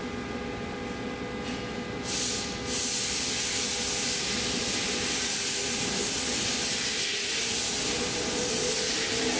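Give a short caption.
Omax 60120 CNC waterjet cutter running: a steady machine hum with a few steady whine tones.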